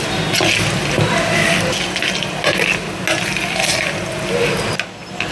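A metal spoon stirring raw chicken pieces in a thick yogurt and spice marinade in a bowl: a continuous wet scraping, with several sharp clicks of the spoon against the bowl.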